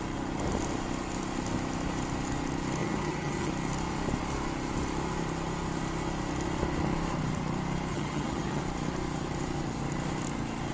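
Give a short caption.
ATV engine running while riding.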